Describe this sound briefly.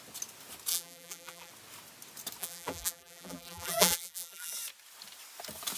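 Scattered clicks, rattles and knocks of tools and hands working at a car's steering wheel.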